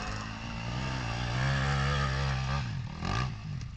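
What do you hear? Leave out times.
Several enduro motorcycles revving hard on a muddy climb, their engines rising and falling in pitch again and again. The riders are working the throttle as the rear wheels spin and throw mud on the waterlogged, slippery track.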